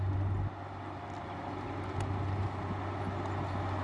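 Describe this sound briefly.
Diesel engine of a heavy earthmoving machine running steadily with a deep, loud hum.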